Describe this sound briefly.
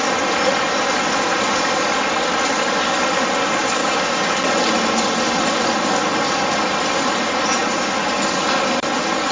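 Simulated rain falling steadily onto corrugated metal roofs and scrap metal in a walk-through rain installation: a dense, unbroken hiss of water that holds an even level throughout.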